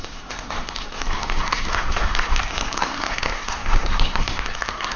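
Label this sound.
applause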